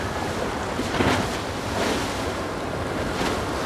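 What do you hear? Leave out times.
Steady rush of choppy inlet waves and a motor yacht's bow spray and wake, with wind buffeting the microphone.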